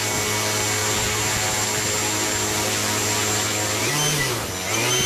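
Electric RC airplane motor and propeller running steadily at high throttle. About four seconds in, its pitch dips and comes back up. Near the end a Spektrum DX8 transmitter starts a rapid, high-pitched beeping: its telemetry low-voltage alarm, warning that the two 4S flight packs have drained to the preset voltage.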